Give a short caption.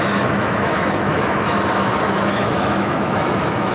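Nitro roller coaster's chain lift running as a train climbs the lift hill.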